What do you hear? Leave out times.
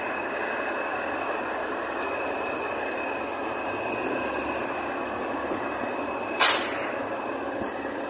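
Heavy road-paving machinery running steadily: the diesel engines of an asphalt paver and the trucks working with it, with a steady high whine in the mix.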